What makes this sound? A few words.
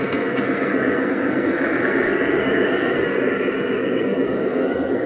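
model train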